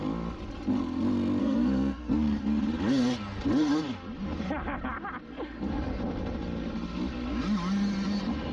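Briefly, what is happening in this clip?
Dirt bike engine running and being revved, its pitch rising and falling several times.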